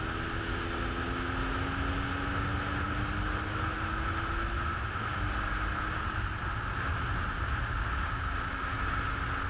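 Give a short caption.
BMW R1200S boxer-twin engine running under way, heard under a steady rush of wind and road noise.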